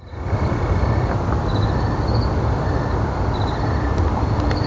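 Outdoor city ambience fading in: a steady low rumble of distant traffic, with faint high chirps repeating every second or so and a few faint clicks.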